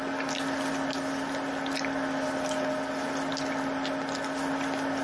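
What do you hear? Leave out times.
A person chewing a mouthful of BBQ chicken wrap, with small mouth clicks scattered throughout, over a steady low electrical hum.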